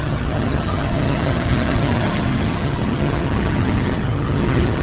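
City street traffic: a motor vehicle's engine making a steady low hum over general road noise.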